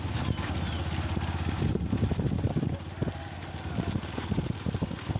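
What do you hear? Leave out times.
Motorcycle engine running while riding along, with wind buffeting the microphone.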